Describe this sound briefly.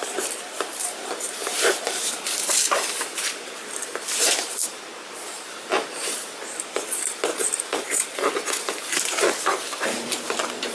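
Scissors cutting through suit-jacket fabric along a marked line: irregular short, sharp snips and clicks of the blades.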